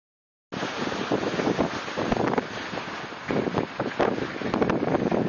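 Strong gusty wind buffeting the microphone over rough sea surf breaking against a concrete sea wall. The sound cuts in abruptly under a second in and surges unevenly with the gusts and breaking waves.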